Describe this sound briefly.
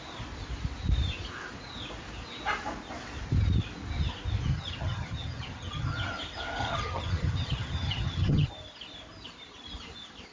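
Outdoor birds calling, with many short high chirps in quick succession throughout.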